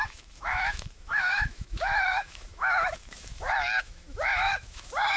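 A rapid run of high, goose-like honking whoops from people's voices, about two a second, made as a racket to flush the 'night owl' out of the tree.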